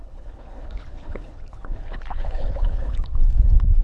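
Wind rumbling on the microphone, growing stronger near the end, with small splashes and drips of water falling from a freshly retrieved drake canvasback held over the lake.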